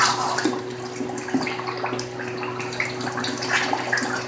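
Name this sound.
frying curry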